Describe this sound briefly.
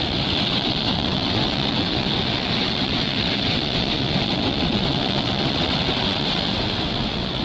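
Ocean surf breaking and washing in, a steady rushing that swells and eases as each set of waves comes through.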